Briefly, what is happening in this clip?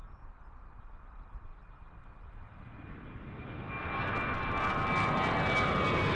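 A Boeing 737's twin jet engines at take-off thrust. The sound grows from a distant rumble to a loud roar as the jet climbs out past.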